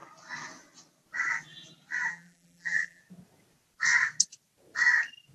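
A bird calling in the background: about six short calls, under a second apart, faint.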